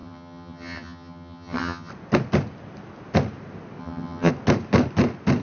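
A fist pounding on a metal door: three knocks, then a quick run of about six.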